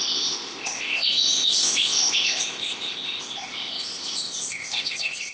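Several small birds chirping and singing at once, a dense run of quick, overlapping high chirps and trills that fades out near the end.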